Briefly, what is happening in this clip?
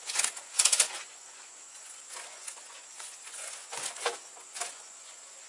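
Irregular light clicks and knocks, some in quick clusters, over a steady faint high-pitched hum.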